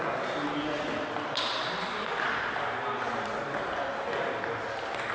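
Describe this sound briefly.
Table tennis balls clicking off tables and bats in irregular rallies, from the match in front and from several other tables in play, with indistinct voices underneath.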